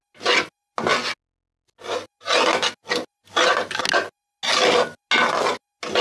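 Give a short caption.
A thick milk-and-cornflour stuffing paste being stirred in a pan.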